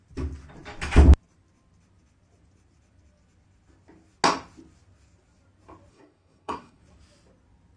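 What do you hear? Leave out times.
Pencil shading on paper: faint, scratchy strokes.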